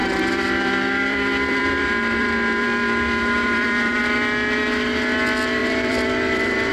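Hill-climb race car's engine pulling hard under load in one gear, heard from inside the cabin, its pitch climbing slowly and steadily.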